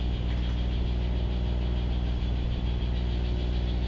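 A steady low hum with a faint high whine above it, unchanging throughout.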